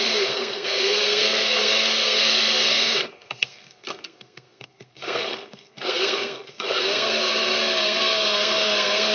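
Electric drill with a quarter-inch brad point bit boring into a Brazilian rosewood guitar bridge. It runs steadily for about three seconds and stops. Two short bursts follow, then a longer steady run from about six and a half seconds in.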